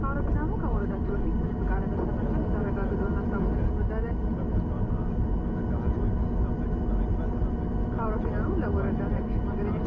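Steady cabin rumble and hum of a Boeing 737 taxiing on its jet engines, heard from inside the passenger cabin. Passengers talk in the background near the start and again near the end.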